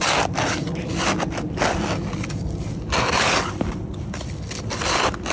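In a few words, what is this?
snow scraping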